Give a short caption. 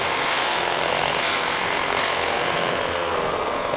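Petrol brushcutter's two-stroke engine running hard while cutting grass and brush. Its pitch sags and climbs back again a few times as the cutting head takes and sheds load.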